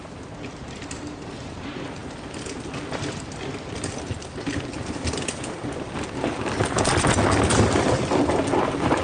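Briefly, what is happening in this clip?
Mountain bikes coming down a dirt forest trail and passing close by.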